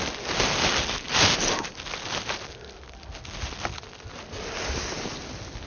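Rustling and handling noise as an angler in a padded winter jacket moves about his fishing rods, with a louder rustle about a second in.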